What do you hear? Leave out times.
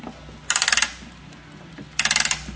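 A Seiko Chime mantel clock being wound with its key.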